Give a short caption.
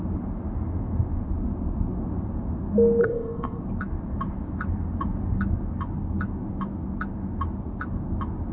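Car cabin road and tyre noise while driving.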